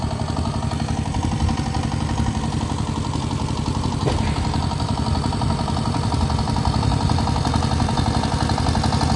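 Small boat's engine running steadily with a fast, even chugging beat, growing gradually louder as the boat comes closer.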